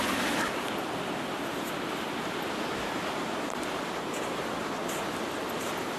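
Steady rush of ocean surf breaking on the beach, with one short sharp click a little under four seconds in.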